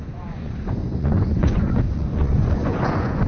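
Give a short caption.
Mountain bike riding down a dirt forest trail, heard from a camera mounted on the bike: wind rushing over the microphone with tyre noise and scattered knocks and rattles from bumps. The noise rises and falls over the run.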